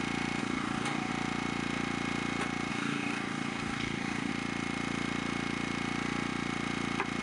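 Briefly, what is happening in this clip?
Ryobi 1100 W portable generator running steadily.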